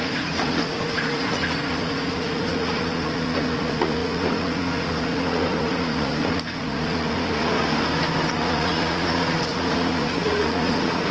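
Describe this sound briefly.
Cat 340F UHD demolition excavator's C9.3 diesel engine and hydraulics working under load, a steady drone that wavers in pitch, over continuous cracking and clattering of concrete and brick rubble being pulled down and falling.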